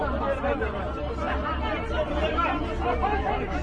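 Several people's voices talking over one another at close range in a crowded bus carriage, with a low steady hum underneath.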